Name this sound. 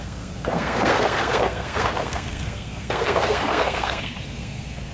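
water splash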